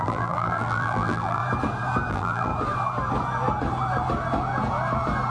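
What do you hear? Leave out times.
A vehicle siren wailing.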